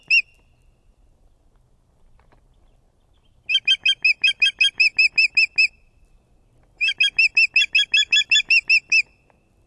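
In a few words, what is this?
osprey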